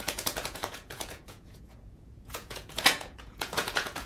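A deck of tarot cards shuffled by hand: a quick run of light card clicks that pauses briefly halfway through, then resumes, with one sharper snap about three seconds in.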